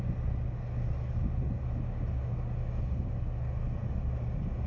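Diesel engine of a Komatsu pipelayer running at a steady speed, a low drone.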